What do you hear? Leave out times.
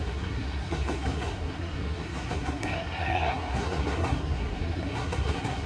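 Long freight train of hopper wagons rolling past at steady speed: a continuous low rumble with the regular clickety-clack of wheels over rail joints.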